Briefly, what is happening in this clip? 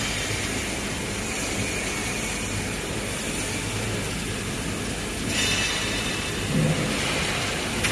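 Overhead gantry sorting robot with vacuum suction-cup heads working over a laser-cut steel sheet.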